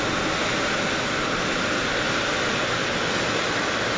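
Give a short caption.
Boeing 777 freighter's jet engines running at low taxi power.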